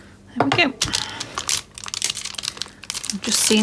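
Clear photopolymer stamps and their plastic carrier sheet being handled and pressed back into place, the thin plastic crinkling and clicking, busiest from about a second in.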